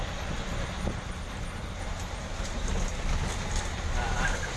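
A bus engine running under a steady low rumble of tyres on a rough, unpaved road surface, heard from inside the driver's cab, with a few brief knocks and rattles.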